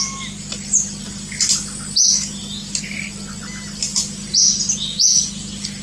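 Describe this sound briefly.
A bird chirping.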